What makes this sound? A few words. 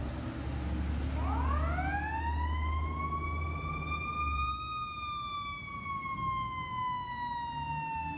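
siren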